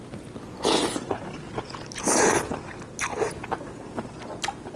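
A person eating mul-naengmyeon cold noodles with chopsticks: three short, noisy eating sounds about one, two and three seconds in, the middle one loudest, with small clicks between.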